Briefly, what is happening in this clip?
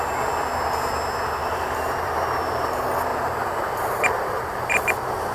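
Distant electric motor and propeller of an RC plane, a faint steady whine whose pitch drifts slowly as it flies, over open-air noise.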